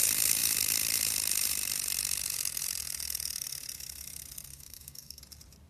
Small motor; close
Small water toy motor running and fading out
small-motor, toy